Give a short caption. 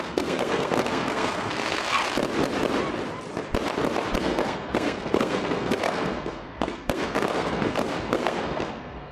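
Aerial fireworks display: a rapid, almost unbroken barrage of shell bursts and crackling, with a few short lulls.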